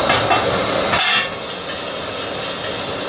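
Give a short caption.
Gas canister camp stove burner hissing steadily under a stainless steel US GI mess kit pan of water.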